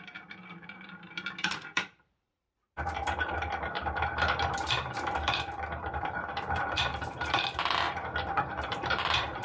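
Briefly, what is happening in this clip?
Painted wooden balls rolling down a wooden marble-run slope and clacking against one another as they drop onto a wooden board, many quick clicks.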